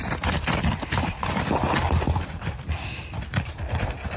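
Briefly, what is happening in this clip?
Hoofbeats of a horse and a pony trotting and cantering over frozen, trampled snowy ground: an irregular run of hoof strikes.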